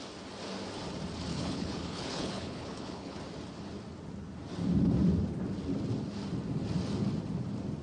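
Violent thunderstorm: heavy downpour and strong wind lashing trees, a continuous loud rushing, with a louder low rumble rising about four and a half seconds in.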